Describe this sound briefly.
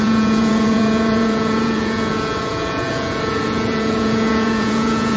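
Hydraulic scrap-metal baler's power unit, its electric motor and hydraulic pump running steadily with a hum of several steady tones while the ram is at rest.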